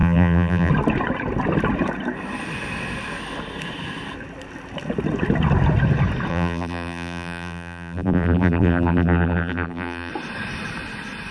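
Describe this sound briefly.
Scuba diver breathing through a regulator underwater.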